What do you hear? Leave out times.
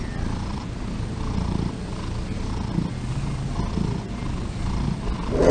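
Domestic cat purring steadily while being stroked, a low continuous rumble.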